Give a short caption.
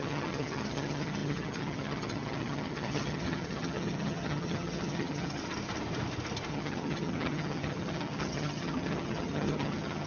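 Fishing boat's engine running steadily, a continuous mechanical clatter.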